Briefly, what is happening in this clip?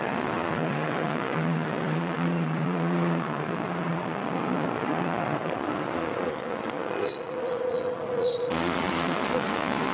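A SEPTA transit bus running and pulling past close by, over steady street traffic noise.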